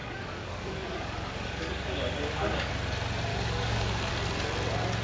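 Police motorcycle engine running at low speed as it rides past, a steady low hum that grows a little louder as it comes close, with passers-by talking.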